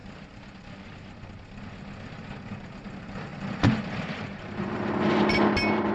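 An autorickshaw's small engine running, swelling louder from about four and a half seconds in. A single sharp knock comes just before.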